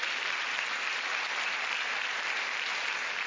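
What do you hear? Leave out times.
Audience applauding, steady clapping from many people.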